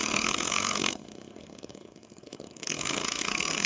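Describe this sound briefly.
Pneumatic engraving handpiece driving a graver into a titanium knife handle: a steady, high buzz that stops and restarts several times.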